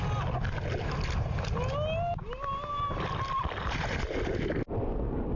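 Breaking surf and churning water washing over a camera held in the waves, buffeting the microphone with loud rough noise. The sound cuts out for an instant near the end.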